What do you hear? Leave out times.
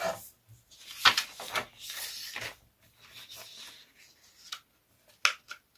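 A sheet of A4 paper being folded by hand on a wooden table: faint rustling, sliding and creasing in irregular bursts, with a few short, sharp clicks.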